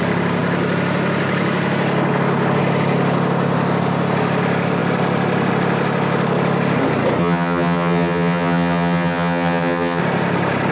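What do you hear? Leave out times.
Compact tractor engine running steadily, its speed stepping up and down a few times.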